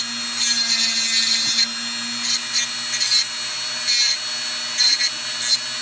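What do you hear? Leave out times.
Dremel rotary tool running steadily, with about eight short spells of high-pitched grinding as the bit is touched to a dogface puffer's overgrown dental plates to file them down.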